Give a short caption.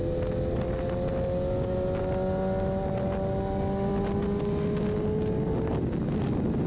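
BMW S1000RR's inline-four with an Akrapovic full exhaust system, heard from the rider's seat at road speed.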